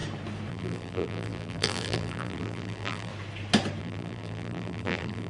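A metal kitchen utensil knocking and clinking against steel cooking pots, about four sharp knocks with the loudest about two-thirds through, over a steady low hum.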